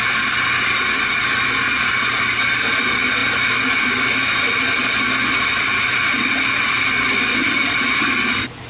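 Water running steadily from a bathroom tap as a steady hiss, cut off suddenly near the end.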